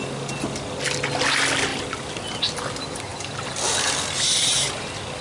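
Water splashing in two brief bursts, about half a second in and again around three and a half seconds in, as a hooked fish thrashes at the surface by the bank while it is being brought to the landing net.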